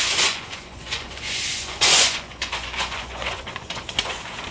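Butcher paper rustling and crinkling as a sheet is pulled out and handled, with two louder swishes, one at the start and one about two seconds in, and small crackles between.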